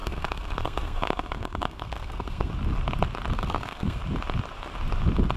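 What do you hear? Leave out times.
Heavy rain falling steadily.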